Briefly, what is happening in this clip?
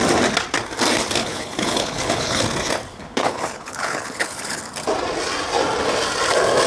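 Skateboard wheels rolling on rough asphalt and concrete, with several sharp clacks of the board popping and landing. The sound cuts off abruptly a few times where one clip gives way to the next.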